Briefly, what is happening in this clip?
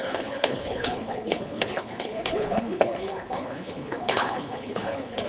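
Background chatter of voices in a room, with frequent sharp clicks and knocks of wooden chess pieces being set down and chess clocks being pressed during blitz games.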